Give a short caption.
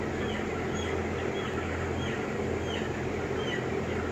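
A crowd of chickens peeping, many short falling high calls overlapping, over a steady low machine hum from the ventilation equipment.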